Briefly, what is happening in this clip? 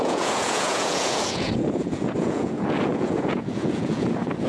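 Strong wind buffeting the camera microphone in uneven gusts.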